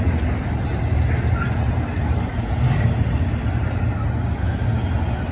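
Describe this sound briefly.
Union Pacific double-stack intermodal freight train rolling across a railroad overpass.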